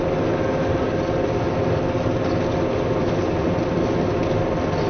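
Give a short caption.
New Holland T4.100 tractor's diesel engine running steadily under heavy load while pulling a five-shank chisel plow through the ground, with a continuous rattling clatter from the machinery.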